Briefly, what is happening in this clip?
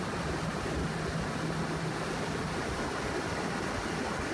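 Tour boat's engine running steadily under way, a low hum that fades in and out, over a constant rush of wind and churning wake water.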